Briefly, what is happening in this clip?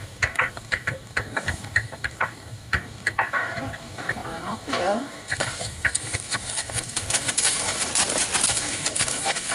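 A horse moving under a rider on a dirt pen, heard faintly.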